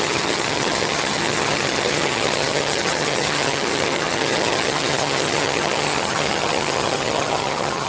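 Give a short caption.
Small creek rushing over rocks.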